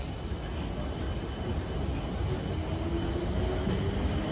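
British Rail Class 455 electric multiple unit pulling away: a low rumble from the wheels and running gear, growing louder, with a faint motor whine rising near the end.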